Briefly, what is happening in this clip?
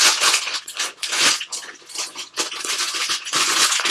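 Foil blind-bag wrapper crinkling and tearing as it is pulled open by hand, in quick irregular rustles.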